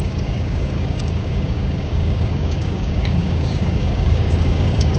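Steady low rumble of a car running, heard from inside its cabin, with a few faint ticks.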